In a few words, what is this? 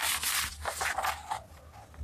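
paper page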